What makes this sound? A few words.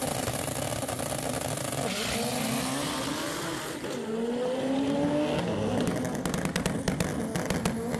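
race car engine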